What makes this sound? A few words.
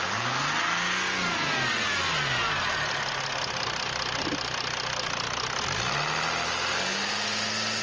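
diesel engine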